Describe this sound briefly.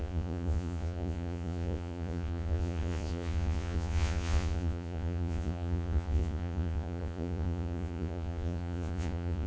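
Car driving, heard from inside: a steady low rumble of road and engine noise.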